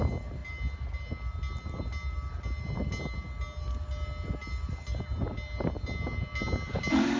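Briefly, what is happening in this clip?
Union Pacific 844, a 4-8-4 steam locomotive, rolls slowly with a steady low rumble.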